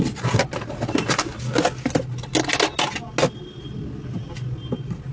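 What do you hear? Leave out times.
Kitchen bowls and a steel cup being handled on a counter.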